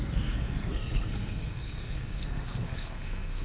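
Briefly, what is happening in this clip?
Forest insects, crickets among them, chirping and buzzing.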